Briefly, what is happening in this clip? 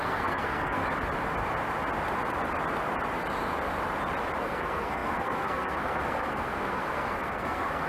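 Steady, even outdoor rumble of distant trains and road traffic at a railway station, with no single pass, horn or wheel click standing out.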